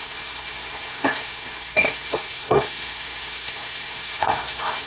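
Chopped vegetables sizzling in a nonstick frying pan as a wooden spoon stirs them, with about five sharp knocks of the spoon against the pan, the loudest near the middle.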